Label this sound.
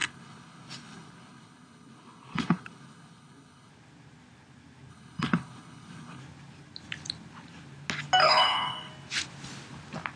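computer keyboard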